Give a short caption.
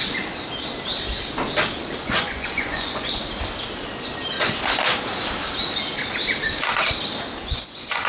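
Japanese white-eye of the Izu Islands race bathing in a shallow puddle: short splashes and wing-flutters in the water at irregular intervals. Thin, high bird calls come in now and then.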